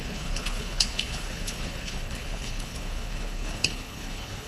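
Eating sounds: a spoon clicking against a glass plate a few separate times, the sharpest click near the end, over a low steady hum.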